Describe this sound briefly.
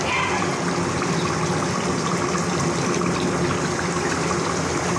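Steady simmering and bubbling of food cooking on the stove.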